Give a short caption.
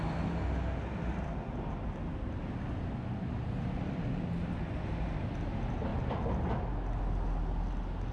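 Steady street traffic noise with a low rumble, heard from a moving scooter.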